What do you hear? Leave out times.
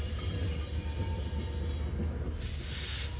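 GO Transit bilevel passenger coaches rumbling past on the rails.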